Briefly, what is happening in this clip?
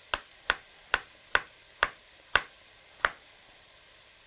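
A sharp chef's knife slicing carrots into rounds on a wooden cutting board.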